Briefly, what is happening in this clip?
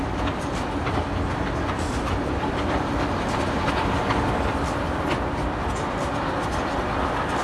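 Escalator running: a steady mechanical hum and rumble with faint clicking from the moving steps.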